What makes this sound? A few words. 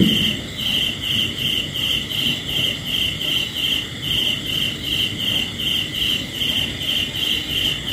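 cricket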